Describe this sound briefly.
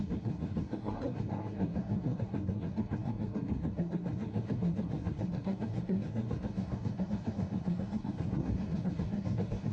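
A narrow-gauge steam train running, heard from an open car just behind the locomotive: a loud steady rumble with a fast rattle of the wheels.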